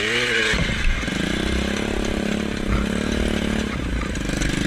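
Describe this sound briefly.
Small off-road dirt bike engine revving.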